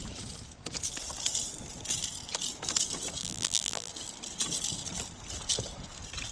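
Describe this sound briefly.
Wind buffeting the microphone as a low rumble, with many short knocks and rustles from handling the fish and gear on the kayak.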